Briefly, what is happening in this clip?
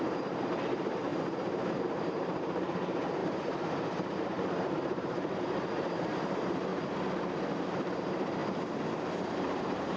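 Sikorsky S-58 helicopter hovering overhead with a load on a long cable, its rotor and engine running loud and steady.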